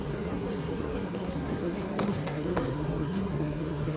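Steady low hum of running laundromat machines, with a few sharp clicks and taps from about halfway through as buttons are pressed on a Dexter coin-op washer's control panel.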